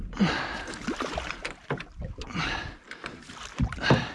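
Water splashing at a boat's side as a large snapper thrashes at the surface and is scooped into a landing net, with scattered knocks.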